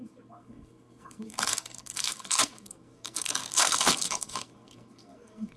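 Foil wrapper of a hockey card pack crinkling and tearing as it is opened by hand, in irregular crackly bursts between about one and a half and four and a half seconds in.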